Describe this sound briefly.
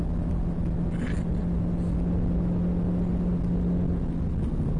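Renault Twingo's 1.2-litre four-cylinder engine heard from inside the cabin, driven hard on track.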